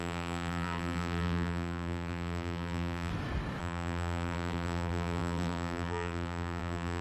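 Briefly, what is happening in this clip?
The GE90-115B turbofan engines of a Boeing 777-300ER running loudly and steadily as the airliner lines up and starts its takeoff roll, mixed with road traffic noise.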